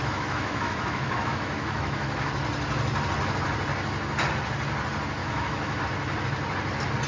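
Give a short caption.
Engine of a two-in-one concrete mixer and material-lift machine running steadily, driving the lift hoist as its bucket travels on the tower.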